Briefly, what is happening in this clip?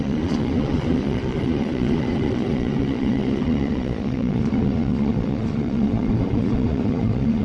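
Thameslink Class 700 (Siemens Desiro City) electric multiple unit passing beneath at speed: a steady rumble of wheels on rail.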